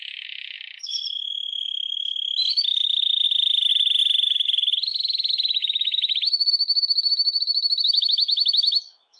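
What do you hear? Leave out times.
Domestic canary in breeding condition singing: long runs of fast trills and held whistled notes.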